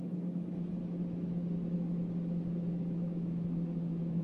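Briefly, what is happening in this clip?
Steady cabin roar of an Airbus A319-114 with CFM56 turbofans, heard from a window seat beside the wing during descent.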